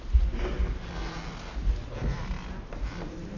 Sanssouci, Potsdam, Germany - walk
slow walk through rooms with different kind of wooden floors and parquet, aroundgoers and their steps, whisperings, plastic raincoats and plastic bags for umbrellas
Brandenburg, Deutschland, 18 May 2013, 02:54